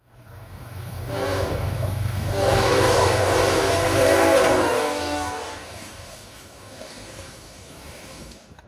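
A diesel locomotive's multi-chime air horn sounds a short blast and then a long one over the low rumble of a train. The horn's pitch drops as it passes, and then the train's rumble carries on more quietly.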